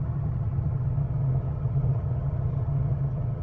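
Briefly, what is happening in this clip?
Diesel tractor engine running steadily, heard from inside the cab, towing a loaded grain cart.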